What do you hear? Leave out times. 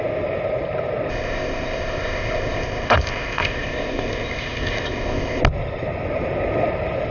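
Rushing creek water heard underwater, from a rapid pouring into the pool: a steady, low rushing hiss. A few sharp knocks stand out.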